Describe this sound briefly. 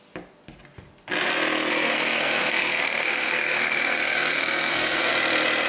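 Makita 18V cordless jigsaw cutting a socket cutout in an MDF-backed splashback board. It runs in three long spells with short pauses between them.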